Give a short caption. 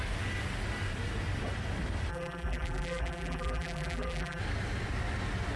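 A line of cars and pickup trucks rolling slowly past with engines running and a steady low rumble, while car horns give short toots again and again at a few different pitches.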